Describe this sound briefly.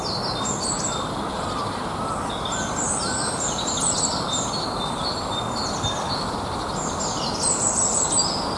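Several small songbirds singing and twittering in short, varied high phrases over a steady low background hum.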